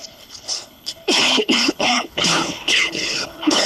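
A man coughing hard in a rapid fit of harsh, voiced coughs that starts about a second in, after drawing in smoke.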